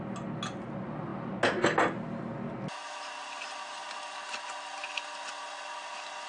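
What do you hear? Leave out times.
Hands and pliers working a cleaning brush through a crimped rubber hose in an opened KitchenAid coffee maker base: scattered small clicks, scrapes and light knocks of plastic and metal.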